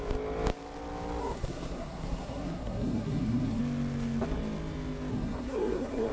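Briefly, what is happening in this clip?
Yamaha R1's crossplane inline-four engine heard from the rider's seat while riding, its note rising and falling with the throttle and stepping down several times.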